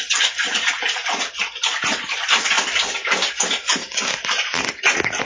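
Wild boar sows eating wet mash from a concrete trough: irregular wet slurping, smacking and chomping.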